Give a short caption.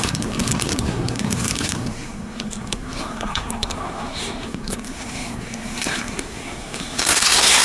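Close-up eating sounds: faint chewing and mouth clicks as burgers are eaten.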